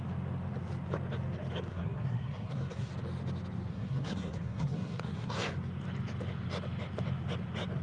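Jack Russell terrier panting, with scattered short scratches and clicks and one louder rushing noise a little past halfway, over a steady low hum.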